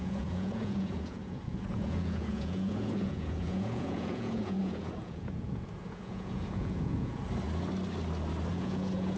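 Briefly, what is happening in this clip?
Rock buggy engine revving in repeated bursts as it crawls over boulders, its pitch rising and falling again and again.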